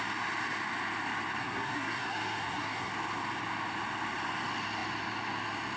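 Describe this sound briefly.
Tractor-mounted sugarcane harvester's diesel engine running steadily under load while cutting cane, slowly fading as it moves away.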